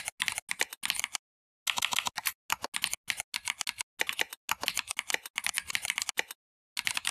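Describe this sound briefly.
Typing on a computer keyboard.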